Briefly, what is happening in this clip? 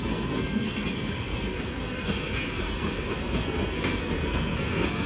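Union Pacific coal train's freight cars rolling steadily past: a continuous rumble and clatter of steel wheels on the rails.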